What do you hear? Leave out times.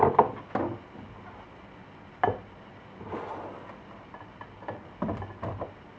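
Strawberries tipped off a plastic cutting board into a ceramic bowl, with the board knocking against the bowl.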